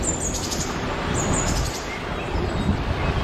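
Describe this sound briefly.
Several short, high bird chirps over a steady rush of wind and gentle surf.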